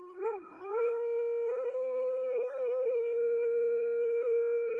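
Husky-type dog howling: one long, steady howl that rises in pitch about a second in and then holds. It follows a shorter, lower howl at the start.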